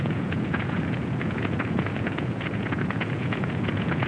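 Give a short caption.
A large fire crackling: a steady rush of noise thick with many small crackles.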